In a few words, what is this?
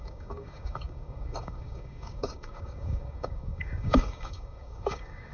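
axe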